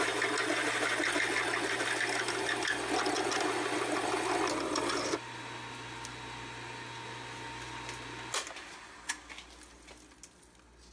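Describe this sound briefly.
Metal lathe drilling the wrist-pin hole through a cast piston.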